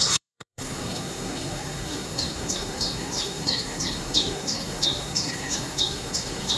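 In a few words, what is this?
woodpecker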